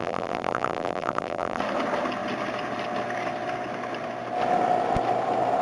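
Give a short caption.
S gauge model freight train running past: the American Flyer gondola cars' wheels rolling over the track with light ticks and a steady hum.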